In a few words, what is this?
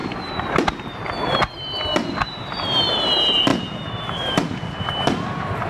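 fireworks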